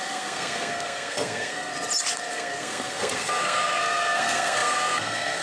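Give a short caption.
Cabbage-processing line running steadily: a conveyor belt and cabbage-cutting machine with a constant whine of several tones, broken by scattered knocks and thuds as napa cabbages are handled and fed through.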